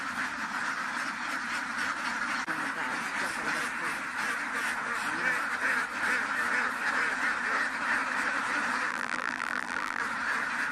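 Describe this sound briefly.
A large flock of ducks quacking together in a dense, continuous chorus.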